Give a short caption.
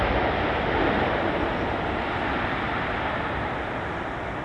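Jet engine noise from a Boeing 757-200's Pratt & Whitney PW2037 turbofans as the airliner rolls out after touchdown.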